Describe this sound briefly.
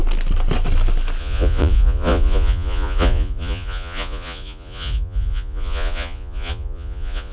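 A 2018 Topps Tribute baseball hobby box being torn open and its wrapped card packs pulled out. The wrappers crinkle and rustle irregularly, with handling knocks against the box and table.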